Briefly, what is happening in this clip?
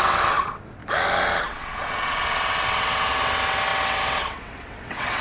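Cordless battery-powered pressure washer running, its small electric motor and pump whining steadily under the hiss of the water jet on concrete. It cuts out briefly several times and starts again.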